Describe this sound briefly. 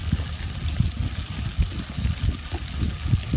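Breaded chicken legs deep-frying in hot oil in a metal pot.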